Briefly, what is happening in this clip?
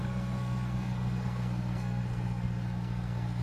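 Miniature train locomotive's engine running with a steady low drone as the train rolls along.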